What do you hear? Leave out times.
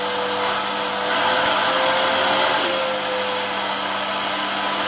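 Vacuum cleaner running steadily as its nozzle is worked over a cat's fur: a constant motor whine over a rushing hiss, the whine rising slightly in pitch now and then.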